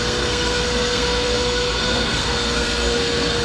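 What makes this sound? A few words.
forklift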